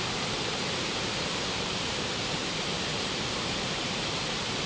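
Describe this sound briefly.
Waterfall: water falling and splashing in a steady, unbroken rush.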